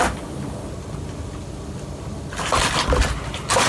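A short tap just after the start, then quiet room tone, then a few brief rustling, scraping handling noises in the second half as objects are moved about.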